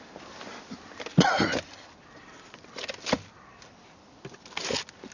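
Spent cardboard firework cakes being moved by hand: a loud scrape about a second in, then a few shorter knocks and rubs.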